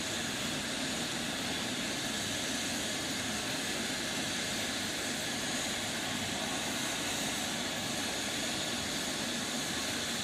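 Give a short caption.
Eurocopter EC135 air ambulance helicopter running on the ground after a cold start, its twin turboshaft engines and turning rotor making a steady whine and rush of noise.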